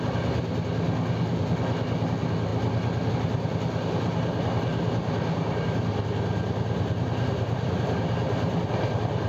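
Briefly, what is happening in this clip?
Express train with LHB coaches running along the rails: a steady, loud, low rumble of wheels on track.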